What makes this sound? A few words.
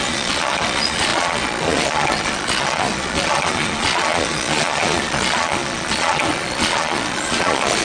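potting machine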